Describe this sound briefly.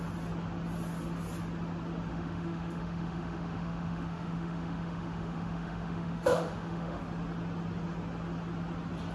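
A steady low hum over a constant hiss of room noise.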